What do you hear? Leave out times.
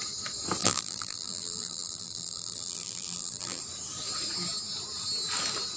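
Steady high-pitched chorus of night insects, with a few faint clicks.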